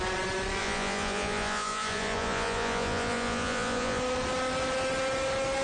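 IAME KA100 100cc two-stroke kart engine held at full throttle, its pitch climbing slowly and steadily as the kart accelerates. A second engine's lower, steadier note runs alongside.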